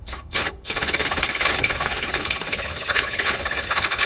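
Milwaukee cordless impact driver hammering steadily on a 10 mm oil pan bolt through a swivel socket and extension. It starts about a second in and runs for about three and a half seconds before cutting off.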